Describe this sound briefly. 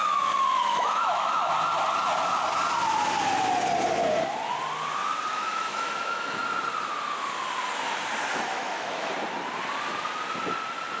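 Fire engine setting off on an emergency call: first the diesel engine and street noise.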